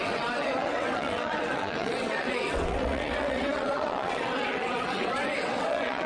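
Many people talking at once in a large hall, a continuous babble of overlapping, indistinct voices. A brief low bump comes about three seconds in.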